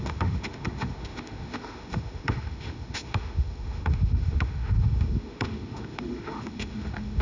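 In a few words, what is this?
basketball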